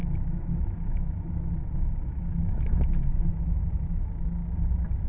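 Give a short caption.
Steady low rumble of a car driving, its engine and tyre noise heard from inside the cabin, with a few light clicks and rattles.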